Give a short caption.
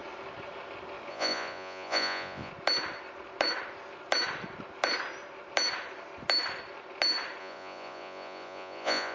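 Hand hammer striking red-hot high-carbon steel on a steel anvil.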